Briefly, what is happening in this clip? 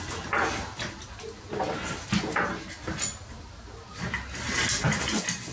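Irregular metal clinks and knocks as a heavy steel swing-extender block hung on a hoist chain is set onto a lathe saddle.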